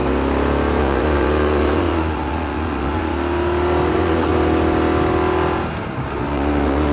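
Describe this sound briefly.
BMW R1200GS 1170 cc flat-twin engine through its stock exhaust, heard from the rider's seat, accelerating hard and easing off again several times, its pitch climbing and dropping with each pull.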